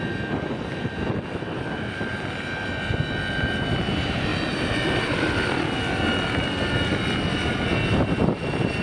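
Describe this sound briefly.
Large electric scale model Schweizer 300C helicopter in flight. The Kontronik motor and drive give a steady high whine over the low noise of the rotors, with strong wind rumbling on the microphone.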